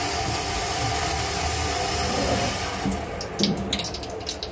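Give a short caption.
Water rushing steadily through a water heater's supply pipe and ball valve.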